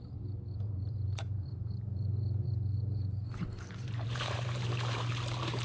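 Water splashing and sloshing from about four seconds in, over a steady low hum. Before that come a few sharp clicks and a faint, fast high ticking.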